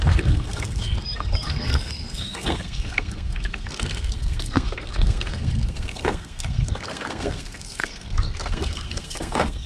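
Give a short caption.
Canoe paddling on a calm river: irregular paddle splashes and drips, with water trickling along the hull and low knocks. A few short, high bird calls sound faintly now and then.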